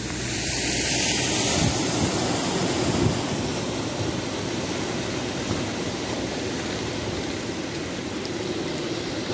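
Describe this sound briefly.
Cars driving through deep floodwater, their tyres pushing up a steady rushing wash of water.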